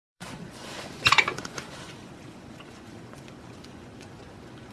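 Hens pecking at a mat of sprouted barley fodder: a short burst of loud clattering clicks about a second in, then scattered light pecks and rustles.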